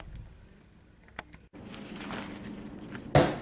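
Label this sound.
water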